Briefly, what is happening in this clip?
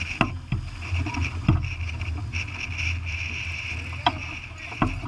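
Wind rushing over the microphone and water surging along the hull of a heeled sailboat under way, with a hiss that comes and goes. Sharp snaps and knocks are scattered through it.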